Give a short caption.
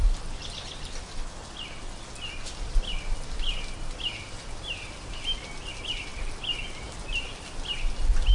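Outdoor ambience after rain.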